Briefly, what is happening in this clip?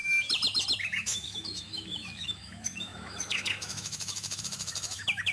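Several wild birds calling around the pond: rapid chirping trills and rattles come and go.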